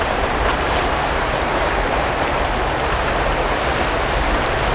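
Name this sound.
surf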